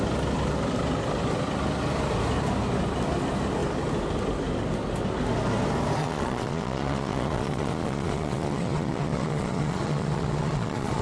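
Street traffic: a steady rumble of vehicle engines and road noise, growing a little louder about nine seconds in.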